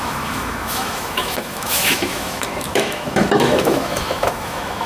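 Scattered sharp clicks and knocks over a quiet room background, with a single click about one and a half seconds in and a cluster of louder knocks around two and a half to three and a half seconds in.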